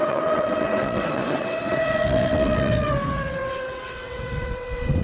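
Electric ducted fan of an FMS Futura model jet whining in flight, its pitch steady and then falling slightly about two and a half seconds in.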